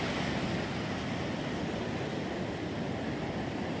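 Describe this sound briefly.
Small waves of surf washing up and running back over a sandy beach, a steady rushing wash, with some wind buffeting the microphone.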